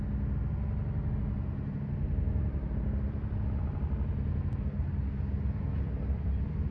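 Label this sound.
engine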